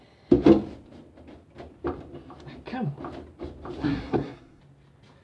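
Tight plastic back cover of a CRT television being pried and pulled loose: a series of sharp plastic clicks and knocks from the housing and its clips, the loudest about half a second in.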